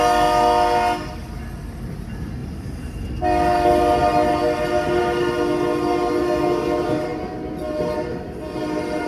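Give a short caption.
Union Pacific locomotive air horn sounding a multi-note chord in a series of long blasts.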